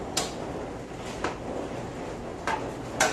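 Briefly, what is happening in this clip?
Metal spatula striking and scraping a large steel wok while rice noodles and cabbage are stir-fried.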